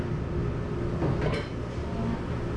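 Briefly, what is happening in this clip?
Dish pit clatter: stainless steel hotel pans and dish racks knocking and scraping at a steel sink, in many short irregular knocks. Under them runs a steady machine hum from the kitchen equipment.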